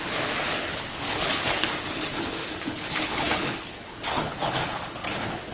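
Hands rummaging through crinkle paper shred and tissue paper in a cardboard shipping box, giving soft, irregular rustling and crinkling.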